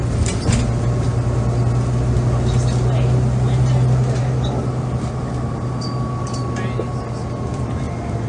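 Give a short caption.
Volvo B9TL double-decker bus's 9-litre six-cylinder engine and driveline from inside the saloon, pulling hard under heavy acceleration.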